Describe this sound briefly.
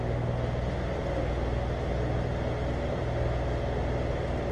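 Metal lathe running steadily while turning Delrin stock.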